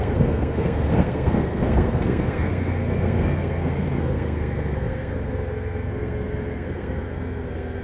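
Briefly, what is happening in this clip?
Wind rushing over an action-camera microphone on a moving motorcycle, with the Honda Deauville NT650V's V-twin engine running steadily underneath.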